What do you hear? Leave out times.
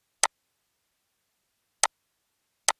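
Eight sharp, single computer mouse clicks at uneven intervals, with near-total silence between them.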